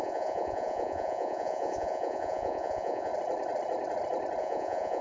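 Simulated truck diesel engine idling steadily, played through the small onboard speaker of the Tamiya MFC-01 multi-function control unit in a 1/14 RC Scania R470 tractor truck.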